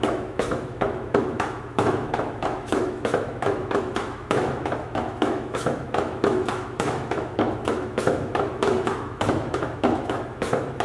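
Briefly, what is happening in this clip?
Boot heels and soles tapping and scuffing on a dance platform in Mexican folklórico valseado footwork.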